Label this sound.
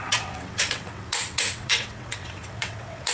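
ratchet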